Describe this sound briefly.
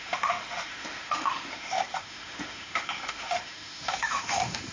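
Sliced onions frying in oil in a stainless steel pot, stirred with a wooden spoon: a faint sizzle under scattered knocks of the spoon on the pot.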